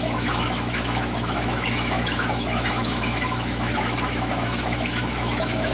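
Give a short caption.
Steady trickling and bubbling of aquarium water, with a low steady hum underneath.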